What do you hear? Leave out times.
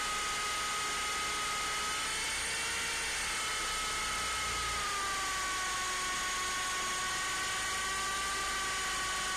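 Electric motor and rotor of an MJX F45 RC helicopter, heard through its own belly-mounted camera.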